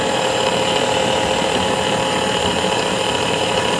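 Sunbeam Mixmaster stand mixer running on a high setting, its beaters whipping a thin cake batter, heard as a faint steady hum.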